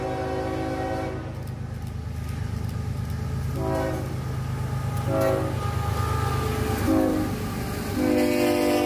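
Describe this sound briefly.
Diesel locomotive approaching, its low engine rumble growing steadily louder, while it sounds its multi-note air horn.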